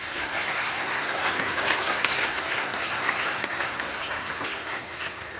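A large audience applauding, many hands clapping at once. The clapping starts all at once and dies away near the end.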